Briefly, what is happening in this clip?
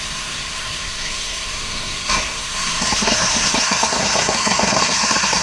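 Lego vehicle's small electric motor and plastic gears whirring and rattling as it drives across a hard floor.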